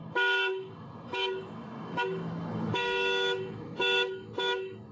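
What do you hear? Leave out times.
Electric windtone horn pair on a KTM motorcycle sounding about twenty times in quick succession, a steady two-note blare.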